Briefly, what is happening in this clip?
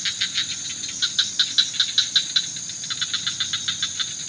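Night insects, crickets.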